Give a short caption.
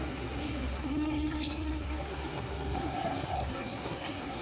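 Heavy diesel construction machine running, its engine rumble swelling and easing, with scattered metallic clanks and rattles.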